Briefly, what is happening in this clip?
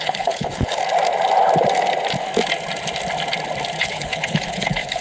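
Underwater sound picked up by a submerged camera: a steady, muffled water hiss with many scattered clicks and crackles.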